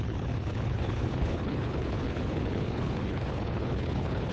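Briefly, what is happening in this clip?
Boeing Stearman biplane's radial engine and propeller running under power, heard from the open cockpit with heavy wind rush. In the first part a high tone slides slowly downward.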